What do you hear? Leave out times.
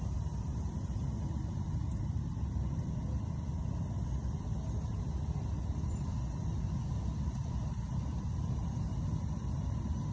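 A large pack of motorcycles riding past in procession: a continuous, loud rumble of many engines.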